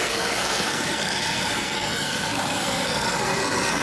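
Handheld propane torch burning on high: a steady hiss of the flame.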